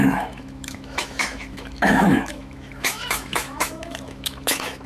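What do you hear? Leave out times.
Close-up eating sounds: fingers and snail shells clicking on plates, with lip-sucking noises as snails are sucked out of their shells.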